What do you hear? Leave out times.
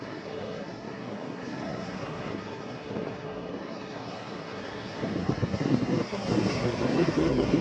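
Ocean surf washing in and out at the shoreline in a steady hiss.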